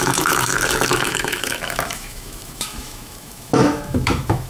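Hot coffee pouring from a carafe into a ceramic mug, a splashing, bubbling stream that stops about two seconds in. Near the end comes one sharp knock, the steel carafe set down on the wooden table.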